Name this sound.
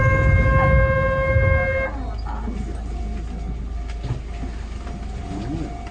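signal tone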